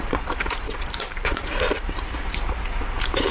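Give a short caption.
Close-miked eating of spicy braised fish.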